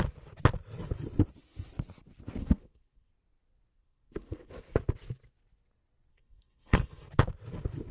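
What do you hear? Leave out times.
A cardboard product box being handled: knocks, taps and rubbing as it is turned over in the hands and set against the tabletop, in four separate bursts.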